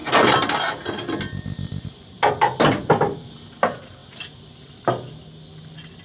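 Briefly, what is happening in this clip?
Rusted sheet-steel pieces of a car's floor pan and A-pillar bracket being handled and pulled free.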